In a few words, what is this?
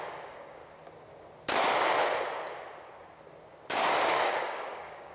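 pistol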